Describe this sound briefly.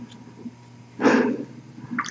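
Small handling noises at a hobby painting desk.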